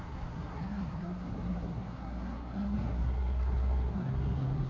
railway station Zizkov - vehicle moving containers around
23 June 2011, 12:35